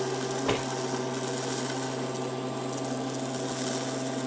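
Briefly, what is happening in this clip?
Battery-powered toy Henry vacuum cleaner's small motor running with a steady hum as its floor tool sucks polystyrene beads off carpet.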